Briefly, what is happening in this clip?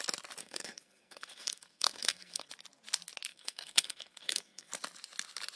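Foil wrapper of a Pokémon Dragons Exalted booster pack crinkling in the hands in repeated bursts as it is flexed and torn open.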